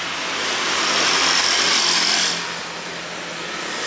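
A vehicle passing by on the road: its noise swells to a peak about two seconds in, then fades away.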